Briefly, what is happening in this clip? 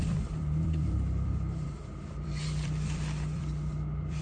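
Jeep engine running at low revs, heard from inside the cab while crawling over a rocky trail, its low drone rising and falling with the throttle. Scattered knocks and clunks from the tyres and suspension on the rocks.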